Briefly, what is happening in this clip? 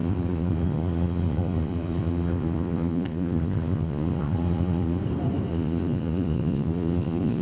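Freight train of container flat wagons passing close by, a steady, continuous rumble of wagon wheels on the rails.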